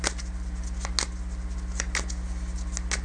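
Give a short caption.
Tarot deck being shuffled by hand: a series of irregular sharp card clicks and snaps, over a steady low hum.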